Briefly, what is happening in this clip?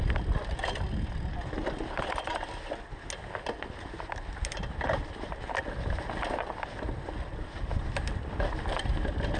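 Orbea mountain bike on Mavic wheels ridden over dirt forest singletrack: tyre noise on dirt and leaves with frequent sharp clicks and knocks from the bike rattling over bumps, and a low rumble of wind on the microphone.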